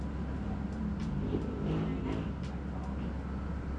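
City bus running along the road, heard from inside the cabin: a steady low engine and road rumble with a few brief clicks and rattles.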